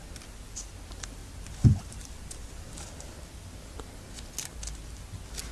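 Guinea pig nibbling a piece of corn on the cob held out by hand: faint, scattered crisp clicks of teeth on the kernels. One dull thump about one and a half seconds in.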